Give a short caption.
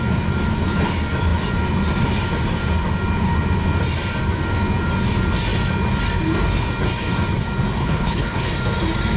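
Loaded coal train's gondola cars rolling past.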